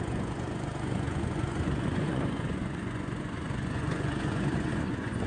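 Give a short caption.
Small off-road vehicle engine running steadily as it rides across rough grass.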